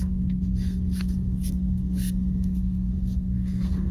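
Soft rubbing and scuffing of hands rolling a clay slab around a paper-wrapped bottle, a few faint brushes scattered through, over a steady low hum.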